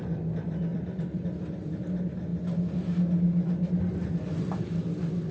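Cable car gondola descending, heard from inside the cabin: a steady low mechanical hum.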